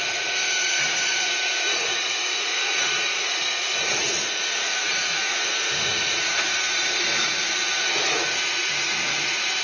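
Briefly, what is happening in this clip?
Holemaster CNC boring machine running.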